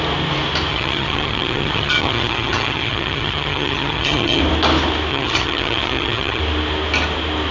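A metal ladle stirring chicken curry in an aluminium pressure-cooker pot, with scattered clinks and scrapes against the pot's side. Several clinks come close together about halfway through, over a steady low hum and hiss.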